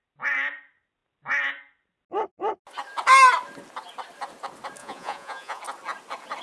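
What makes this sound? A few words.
duck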